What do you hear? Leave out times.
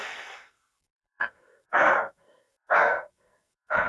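A man breathing hard from exertion: one long sighing exhale.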